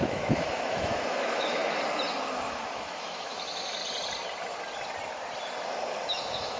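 Outdoor ambience: a steady rushing noise with a high, evenly pulsing chirp about two to three times a second, a few short high chirps and trills, and some low thumps near the start and again near the end.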